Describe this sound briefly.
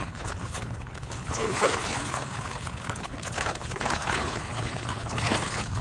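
Potting soil pouring out of a plastic bag onto a tree's root ball, with the bag crinkling and the soil rustling as it falls.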